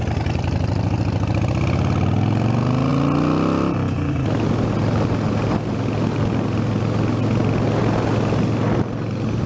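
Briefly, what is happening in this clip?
Harley-Davidson Sportster 72's 1200 cc air-cooled V-twin, heard from the saddle.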